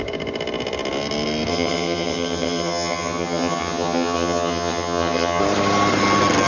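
Bombardier DS50 youth ATV's small two-stroke engine running under throttle, its pitch climbing about three seconds in and then holding. At first gravel sprays from the tyres as it drifts, and the engine gets louder near the end as the quad comes closer.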